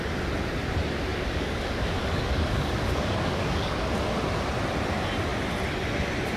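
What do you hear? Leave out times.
Steady outdoor rushing noise with a low, fluttering rumble underneath, even throughout.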